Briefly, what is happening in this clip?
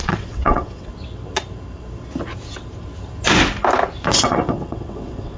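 Hammer blows knocking a new U-joint bearing cap into a driveshaft yoke.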